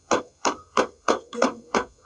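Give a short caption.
Plastic toy knife tapping over and over on a plastic toy tomato and cutting board.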